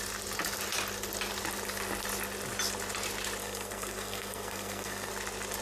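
Thin crepe-style pancake batter sizzling in a frying pan, over the steady hum of a cooker-hood extractor fan. A few small clicks come in the first second.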